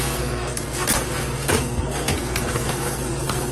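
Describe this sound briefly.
Sponge pressed and worked through thick wet grout paste in a plastic tub: soft squelching with a scattering of sharp sticky pops and smacks, over a steady low hum.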